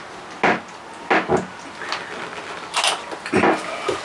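A handful of sharp clicks and knocks, about seven spread over four seconds, from the oil-change pump's alligator clamps and leads being handled at the boat's battery.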